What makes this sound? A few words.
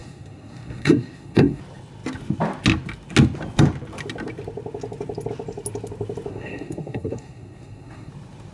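espresso machine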